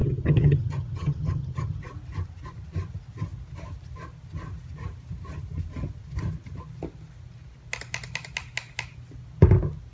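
Plastic canister of an air foamer being twisted onto the foamer gun, a run of light plastic clicks about three or four a second. A knock about half a second in and a thump near the end as the foamer is set down on the stone counter.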